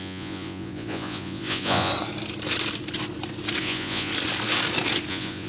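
Paper wrappers crinkling and rustling in irregular bursts as blood sausages are unwrapped by hand, heard inside a car cabin.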